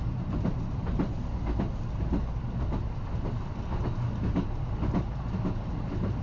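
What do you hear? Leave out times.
Metre-gauge Chemins de Fer de Provence diesel railcar under way, heard from the cab: a steady low running drone with frequent irregular clicks and knocks from the wheels on the track.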